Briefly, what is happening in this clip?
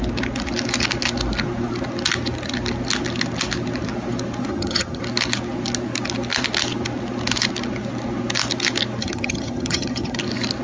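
A small mini 3x3 puzzle cube being solved by hand.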